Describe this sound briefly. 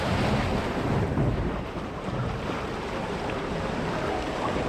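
White water rushing and churning around a round river-rapids raft, a steady loud noise with a deep rumble underneath.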